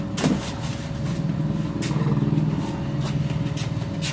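A vehicle engine running with a steady low hum that grows a little louder around the middle. A light knock about half a second in.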